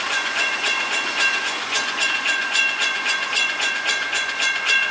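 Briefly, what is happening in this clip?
CSX freight train of covered hoppers and open hoppers rolling past at trackside: wheels clicking rapidly over the rail, with a steady high-pitched squeal throughout.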